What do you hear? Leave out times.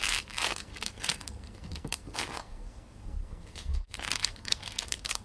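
Clear plastic bags crinkling and rustling in irregular bursts as squishy toys are handled and squeezed inside them.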